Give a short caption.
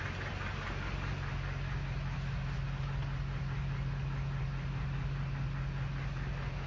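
A steady low mechanical hum, as of a motor or engine running, unchanging throughout.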